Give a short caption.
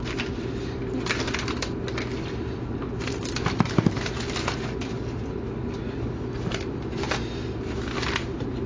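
Plastic wrapping crinkling and crackling irregularly as a bag of microwave popcorn is unwrapped and handled, over a steady low hum.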